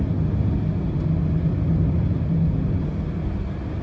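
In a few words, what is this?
vehicle cabin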